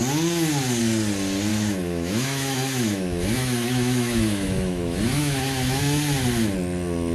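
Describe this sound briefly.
Two-stroke chainsaw cutting into the trunk of a dead pine.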